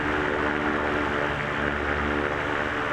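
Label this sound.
aircraft engine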